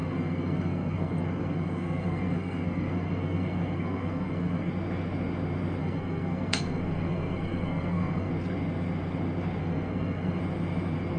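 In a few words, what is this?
hum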